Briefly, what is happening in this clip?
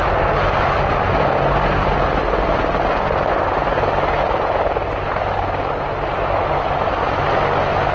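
AH-64 Apache attack helicopter hovering and manoeuvring low: steady noise from its rotors and twin turboshaft engines. The noise swells and eases several times as the helicopter turns and moves.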